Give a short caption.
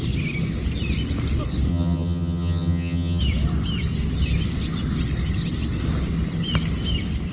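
Small birds chirping and calling in short scattered notes over a steady low rumble.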